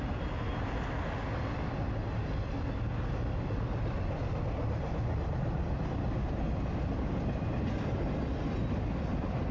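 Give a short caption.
Intermodal freight train cars, carrying piggyback trailers and double-stacked containers, rolling steadily across a railroad overpass: a continuous, even train noise of wheels on rail.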